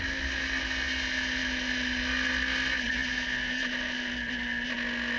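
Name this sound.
race car engine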